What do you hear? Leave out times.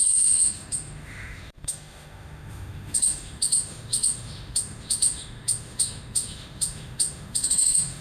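Striped palm squirrel's chirping alarm call.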